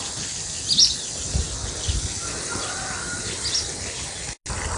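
Outdoor garden ambience: a steady background hiss with faint, brief bird chirps about a second in and again near four seconds, over low rumbles. The sound drops out for an instant near the end.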